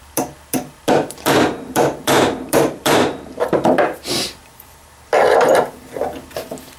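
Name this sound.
mallet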